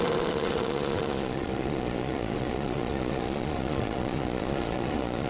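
Sulzer diesel engine of a CFR 060-DA locomotive running with a steady pulsing hum; about a second and a half in the hum drops away, leaving a broad rumble that fades out at the end.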